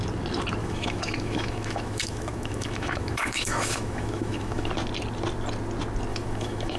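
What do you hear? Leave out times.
A person chewing and biting food close to the microphone.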